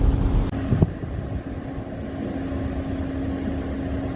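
Steady low engine hum held at one pitch. There is a heavy low rumble in the first moment and a single knock about a second in.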